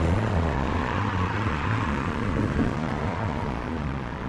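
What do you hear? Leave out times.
Tram running by on street track.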